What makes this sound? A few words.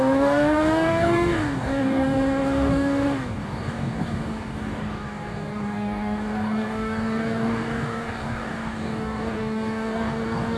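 motorcycle engine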